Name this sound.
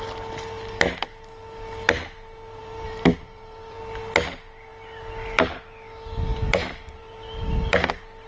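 axe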